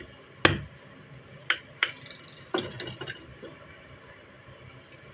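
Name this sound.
rifle parts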